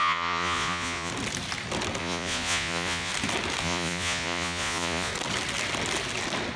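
A dense, irregular patter of many hands clapping and slapping. Crowd cheering dies away in the first moment.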